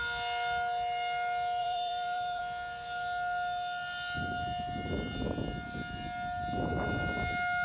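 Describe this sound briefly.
Federal Signal 2001 DC outdoor warning siren sounding a steady, unwavering tone, its loudness gently swelling and fading.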